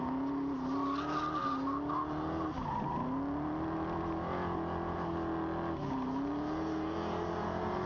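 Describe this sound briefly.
Foxbody Mustang's 5.0 (302) V8 revving hard.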